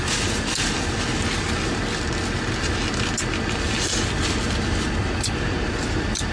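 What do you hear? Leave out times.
Eating sounds from someone biting and chewing a soft beef steak taco: occasional sharp mouth clicks and the crinkle of its paper wrapper, over a steady low hum of a car interior.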